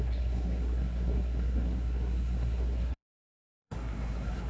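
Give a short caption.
Trailer-mounted engine-driven water pump running steadily while it pumps floodwater off the road.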